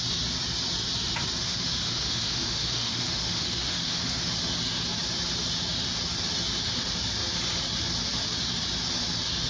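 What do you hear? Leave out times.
Steady high chorus of insects, an even shrill hiss, with a few sharp clicks now and then.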